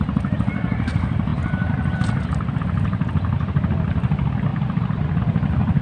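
A small engine running steadily, a low rapid chugging hum.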